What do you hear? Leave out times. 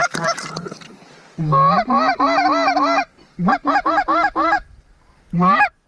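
A DUX goose call blown in a fast series of short honks and clucks, each note breaking from a low grunt up to a high tone.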